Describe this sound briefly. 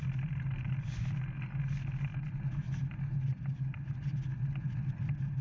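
Steady low rumble of wind and tyre noise on a camera riding a bicycle along a tarmac path, with frequent small clicks and rattles from the bike over bumps.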